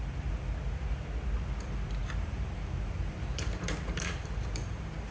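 Light clicks and taps of wooden colored pencils being handled and picked up, a few scattered and then a quick cluster of three or four about three and a half seconds in, over a low steady hum.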